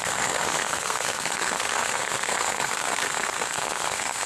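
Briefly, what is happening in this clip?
Heavy rain falling steadily, pattering on corrugated metal roof sheets.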